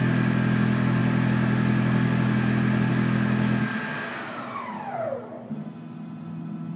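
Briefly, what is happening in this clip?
Emco PC Mill 50 bench-top CNC mill running a program.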